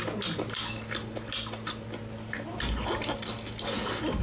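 Close-up wet chewing and mouth clicks of someone eating cooked octopus, a string of sharp, irregular smacks.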